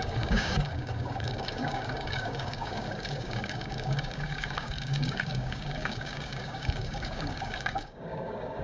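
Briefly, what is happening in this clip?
Scuba diver breathing through a regulator underwater.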